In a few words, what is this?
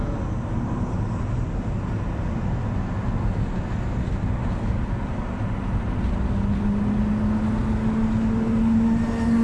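car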